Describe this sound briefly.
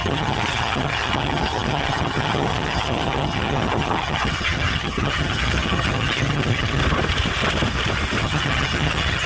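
Passenger train running at speed, heard at an open coach door: a steady rumble and clatter of wheels on the rails with rushing air.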